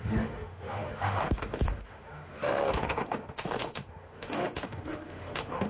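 Two Beyblade Burst QuadStrike spinning tops, Divine Xcalius and Ultimate Valtryek, battle in a plastic Beyblade stadium. Their spinning plastic is heard with repeated, irregular sharp clicks and clacks as the tops collide and glance off the stadium walls.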